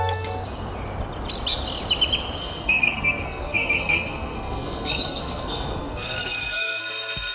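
Outdoor ambience with a steady hiss and birds chirping. About five and a half seconds in, a school bell starts ringing and keeps ringing until shortly before the end.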